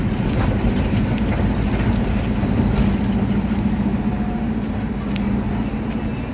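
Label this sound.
car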